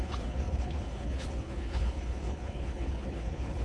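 Steady low room hum of an indoor space, with faint steady tones and a few soft clicks.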